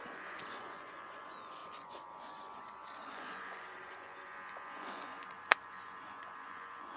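Guwangan (sendaren), the humming bow on a large Balinese kaplik kite, droning in the wind as a steady buzz of several tones sounding together, swelling and fading a little. A single sharp click a little before the end is the loudest sound.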